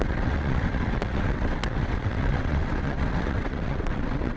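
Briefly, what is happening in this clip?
Single-cylinder 125 cc motorcycle engine running flat out at top speed in fifth gear, heard from the rider's seat. Heavy wind rush on the microphone runs throughout, with a few faint clicks.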